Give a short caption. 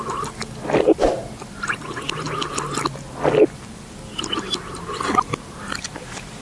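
Close-up drinking sounds: juice sipped through the glass straw of a bird-shaped glass, with wet slurps and gulps.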